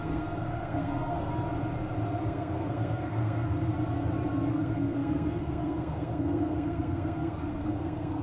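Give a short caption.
Duewag M6D tram running, a steady low hum with a whine whose pitch slowly shifts.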